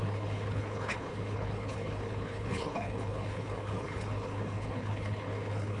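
A few faint clicks from a steering column's turn signal switch and its wiring being handled and worked loose, over a steady low hum.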